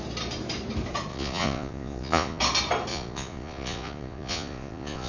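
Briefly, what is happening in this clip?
Light clicks and taps of a plastic food container and pulled-pork pieces being handled over a nonstick frying pan.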